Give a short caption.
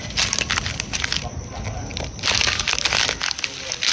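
Crinkling of a foil-plastic snack wrapper as a macaque handles and picks at it.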